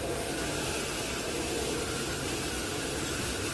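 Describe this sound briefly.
Steady hissing noise of a body-shop power tool running without a break.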